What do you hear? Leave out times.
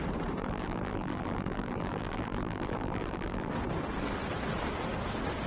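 Steady rush of wind buffeting the microphone, over the running noise of a passenger train moving at speed, heard from an open train window.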